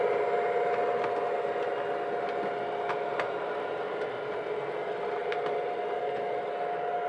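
O-scale MTH Burlington Zephyr model train running on three-rail track: a steady hum with rolling noise and a few sharp clicks of the wheels over the track.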